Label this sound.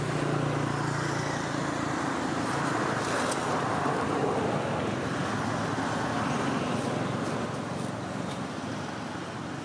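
vehicle engine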